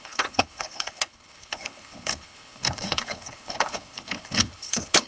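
Car keys jangling and clicking in hand, a string of irregular sharp clicks and rattles.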